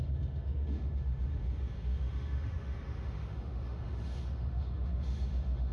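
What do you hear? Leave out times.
Canadian Pacific diesel locomotive sounding its multi-note air horn for a grade crossing: a short blast.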